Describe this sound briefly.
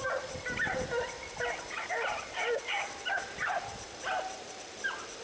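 Hunting dogs barking faintly.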